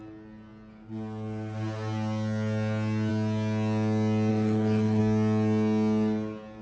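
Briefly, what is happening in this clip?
Cruise ship's horn sounding two long, deep blasts.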